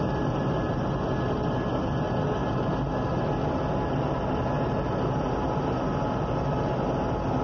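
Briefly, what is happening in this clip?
Steady drone of a combine harvester's engine and threshing machinery running at work, heard from inside its cab.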